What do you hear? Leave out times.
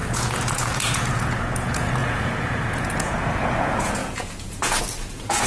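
Footsteps crunching over debris and grit on a floor, heard as irregular sharp crunches.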